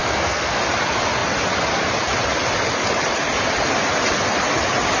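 Muddy floodwater rushing steadily down a wadi in spate after heavy rain.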